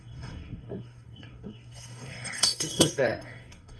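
Steel hand tools clinking on metal and concrete: a few sharp clanks with a bright ringing, about two and a half to three seconds in, as a wrench is worked and set down.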